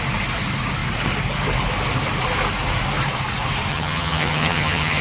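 Steady rush of water and wind along the hull of a yacht motoring under electric power, with a low steady hum underneath.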